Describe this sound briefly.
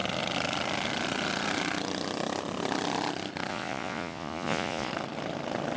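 Small engines of racing ride-on lawnmowers running as a pack goes round a dirt track.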